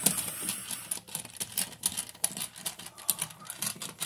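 Screwdriver driving the mounting screw of a wall outlet into its box: a run of quick, irregular clicks and scrapes of metal on metal as the handle is turned.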